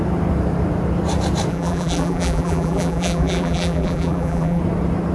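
Kitchen knife cutting a slice of flattened sandwich bread in half against the table: a run of short, faint scratching strokes, about three a second, from about one and a half seconds in until past the middle.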